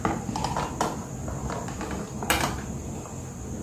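A few faint, short taps and knocks of handling around the rod and scale over a faint steady high hiss; the clearest tap comes about two and a half seconds in.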